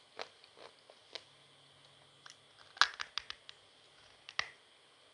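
Close-up bites into a dry, powdery chunk of clay: a few sharp, separate crunches, with a quick cluster of several crunches a little over two and a half seconds in.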